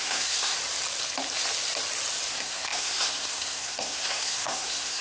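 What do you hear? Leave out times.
Mutton pieces, onion and spices sizzling in hot oil in a non-stick wok while being stirred with a spatula: a steady sizzle.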